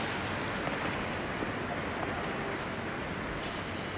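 Steady murmur of a tennis crowd between points, with no ball strikes.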